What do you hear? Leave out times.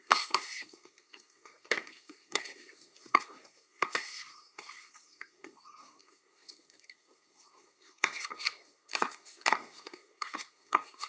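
Close-up eating sounds of a person chewing a mouthful of pasta: wet chewing in quick irregular bursts, with fork clicks against a plastic bowl.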